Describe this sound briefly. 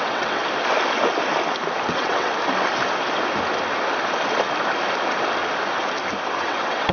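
Rushing river water, a steady rush of moving current around the kayaks.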